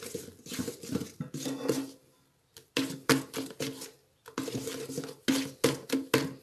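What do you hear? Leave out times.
Wire whisk beating cake batter by hand in a stainless steel bowl, clicking and scraping rapidly against the metal sides. The beating comes in spells broken by several brief pauses.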